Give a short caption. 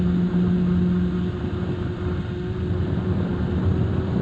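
XK X251 drone's motors and propellers humming steadily, recorded by the camera mounted on it, with the pitch shifting up and down a little as the throttle changes.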